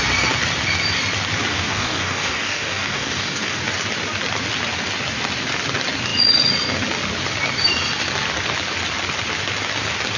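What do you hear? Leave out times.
Steady rain with traffic passing on wet, flooded road.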